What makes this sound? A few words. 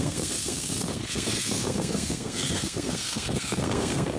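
steam locomotive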